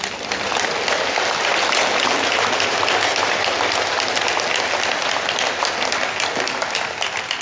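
A large congregation applauding: many hands clapping in a dense, steady patter.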